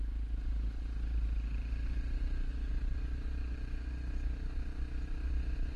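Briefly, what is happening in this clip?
Dirt bike engine running steadily at cruising speed, its pitch rising and easing a little, with heavy wind buffeting on the microphone.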